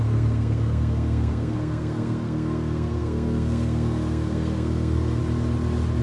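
Outboard motor running at a steady speed as a small aluminium fishing boat moves along, with water rushing and splashing along the hull.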